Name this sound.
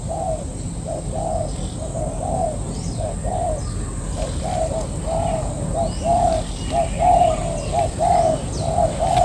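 dove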